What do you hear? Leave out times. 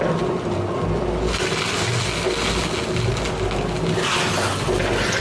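Fresh cabbage-sprout leaves rustling and splashing as they are dropped by the handful into a steel pot of water on a gas stove, in several short bursts over a low steady hum.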